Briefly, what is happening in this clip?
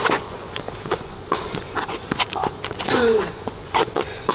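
Tennis balls struck by rackets in a rally.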